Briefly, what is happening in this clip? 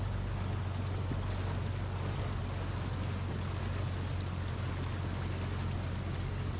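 Bass boat's outboard motor running at low speed, a steady low hum, with water rushing along the hull and wind.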